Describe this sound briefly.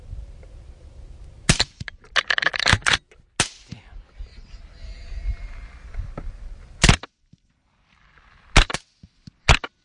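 Rifle shots fired in rapid strings.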